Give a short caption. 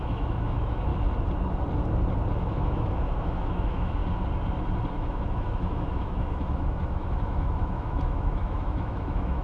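Car driving at highway speed, heard from inside the cabin: a steady low rumble of tyre and engine noise.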